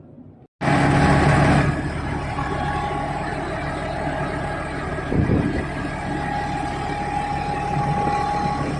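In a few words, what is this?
tractor engine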